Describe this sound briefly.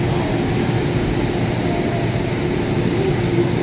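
Breda P2550 light-rail car heard from inside, running with a steady rumble of wheels on rail and a constant hum, slowing as it rolls into a station platform.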